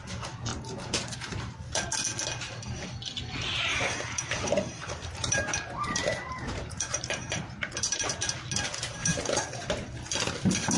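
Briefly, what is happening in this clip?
A dog eating dry kibble from a metal pail: crunchy chewing, with the kibble and its muzzle clinking and knocking against the metal again and again.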